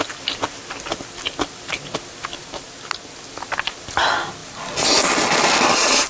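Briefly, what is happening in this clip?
Close-miked eating of jjamppong noodles: wet chewing clicks and smacks.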